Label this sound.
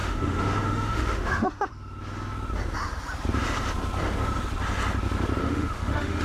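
motorcycle engine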